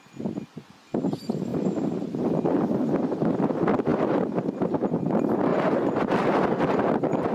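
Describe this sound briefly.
Wind buffeting the camera's microphone in rough gusts.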